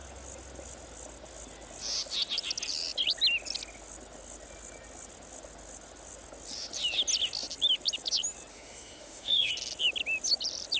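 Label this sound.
bird song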